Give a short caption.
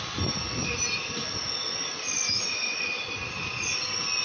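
Steel wheels of a moving passenger train squealing on the rails: several high-pitched squeals come and go over the rumble of the coaches, heard from the coach's open doorway.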